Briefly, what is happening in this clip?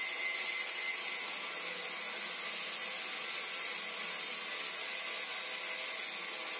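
Large sawmill band saw running steadily while ripping timber into thin planks: a continuous high hiss with a thin steady whine, the level swelling slightly at times as the wood is fed through.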